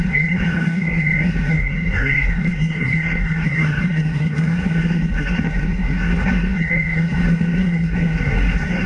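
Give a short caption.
Rally car engine working hard, heard from inside the cabin, its pitch rising and falling again and again with throttle and gear changes.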